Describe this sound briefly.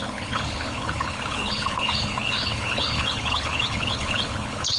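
Small birds chirping and calling over a steady outdoor hiss.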